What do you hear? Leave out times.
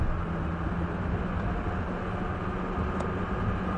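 A car driving, heard from inside the cabin: steady tyre and road noise with the engine running underneath.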